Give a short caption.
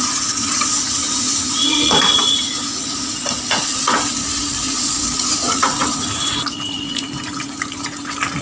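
Masala paste sizzling in a kadai while a wooden spatula stirs it, with a few separate knocks against the pan.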